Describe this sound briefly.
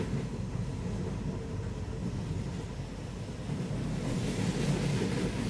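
Passenger train coach running at speed on the line, heard from outside its side.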